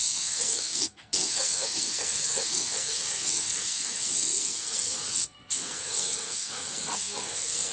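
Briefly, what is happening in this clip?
Compressed-air paint spray gun spraying the final clear coat onto a sewing machine. A few short clicks and brief spurts come first.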